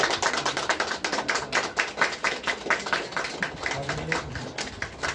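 Applause from a small audience: many hands clapping together without a break.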